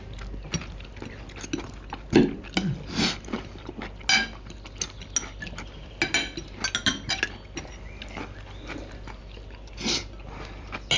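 Cutlery clinking and scraping on plates and glasses at a meal, in short irregular clicks, with someone eating noisily.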